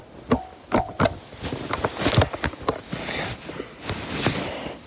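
Handling noise: a few sharp taps and knocks, the loudest right at the start and about a second in, then soft rustling as a hand and sleeve brush against the recording device.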